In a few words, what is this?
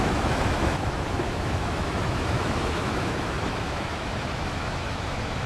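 ocean waves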